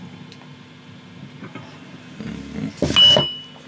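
A ceramic coffee mug clinking against a hard surface about three seconds in: two sharp knocks a third of a second apart, with a brief high ring after them.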